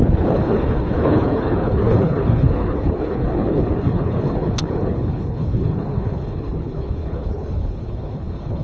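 Wind buffeting the microphone as a loud low rumble that slowly eases off. About halfway through there is one sharp click from the baitcasting reel being handled.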